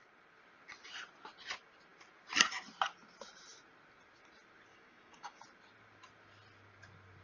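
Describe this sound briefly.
A small cardboard box being opened by hand and a plastic palette case slid out of its cardboard sleeve: scattered light scrapes, rustles and clicks.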